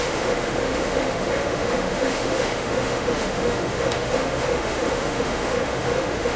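A steady mechanical hum with an even rushing hiss, with a few faint light ticks.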